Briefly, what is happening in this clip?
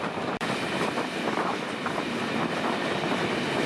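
Train running at speed, heard from an open coach window: a steady rush of wind and running noise with rail clatter.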